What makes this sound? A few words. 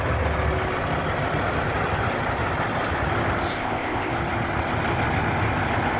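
truck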